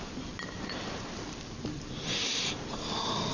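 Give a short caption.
Wine poured from a glass cruet into a chalice.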